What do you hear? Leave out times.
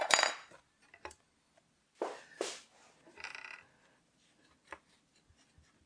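Sharp metallic clinks and knocks of a small aluminium CPU heatsink being handled on a motherboard.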